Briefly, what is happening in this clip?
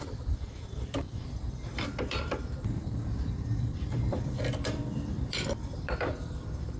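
Irregular sharp metal clicks and clanks of vise grips and a pry bar working against a truck drum brake's shoes and return spring while the spring is stretched into place, a few of them louder knocks, over a low steady rumble.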